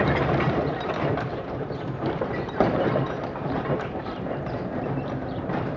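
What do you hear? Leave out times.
Vintage Sóller electric tram running on its rails.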